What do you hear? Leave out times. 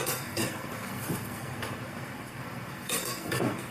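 Metal spoon clinking against a glass bowl while scooping rice.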